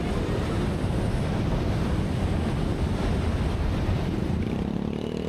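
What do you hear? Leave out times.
Busy street traffic.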